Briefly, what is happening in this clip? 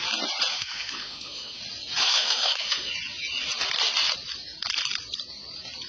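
Four short bursts of crackling, rustling noise over a steady high hiss.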